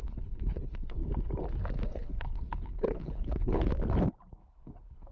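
Muffled underwater rumble and sloshing of seawater against a submerged action camera, with scattered clicks. It drops away suddenly about three and a half seconds in as the camera comes up toward the surface.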